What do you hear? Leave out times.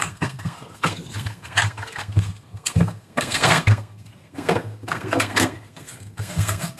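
Bristle paintbrush scrubbing dust off a router's circuit board, in quick irregular strokes over a low hum.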